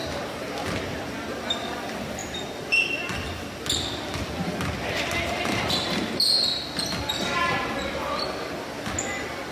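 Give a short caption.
Basketball game in a gymnasium: sneakers squeak on the hardwood court in short high chirps and the ball bounces, over a steady murmur of spectators' voices.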